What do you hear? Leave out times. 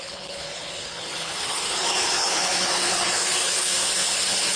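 Quadcopter drone's electric motors and propellers whining.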